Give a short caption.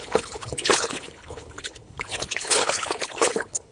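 Muddy water sloshing and splashing in a tub as a hand scrubs a mud-caked plastic toy mask, in irregular strokes with a few short pauses.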